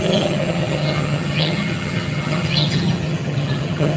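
House sparrows chirping: about four short rising chirps, roughly a second apart, over a steady low background rumble.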